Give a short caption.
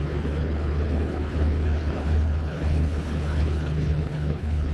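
JR East Kiya E195 rail-transport diesel train pulling past at low speed.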